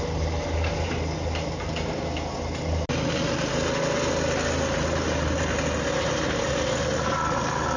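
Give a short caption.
A small engine running steadily, its hum shifting in pitch a couple of times.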